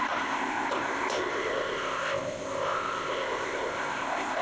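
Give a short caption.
Haas VF-5/50 CNC vertical mill's spindle head travelling up and down on its Z axis: servo whine gliding up and down in pitch over a steady rushing noise, with a few sharp clicks.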